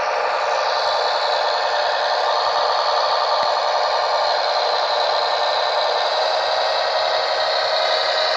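Model diesel railcar (LINT 27, class 640) running along the track, its onboard sound decoder playing a steady diesel engine running sound through a small loudspeaker, thin and without deep bass.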